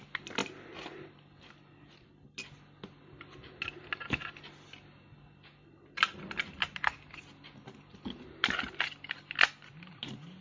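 Batteries being handled and pushed into the plastic battery compartments of a tripod's legs: a run of small, irregular clicks and taps of metal on plastic, in short clusters.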